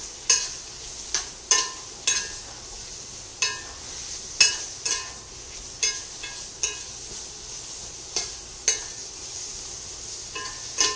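A metal spoon clinking and scraping against a stainless steel skillet as vegetables are stirred, irregular clinks a little more than once a second, each with a short metallic ring. Under it the vegetables sizzle steadily as they sear in the pan.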